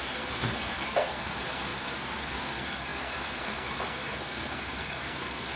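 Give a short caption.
Steady hissing machinery noise of a low-level palletizer and its powered roller conveyors running as shrink-wrapped cases of bottled water move through.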